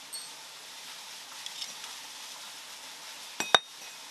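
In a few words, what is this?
hammer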